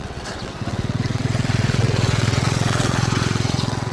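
A small engine running with a fast, even pulse, growing louder to a peak about two to three seconds in and fading near the end, as a vehicle passes.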